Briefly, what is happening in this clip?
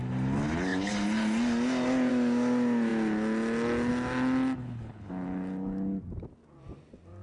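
Opel Astra race car engine revving hard, its pitch rising and falling with each lift-off and gear change.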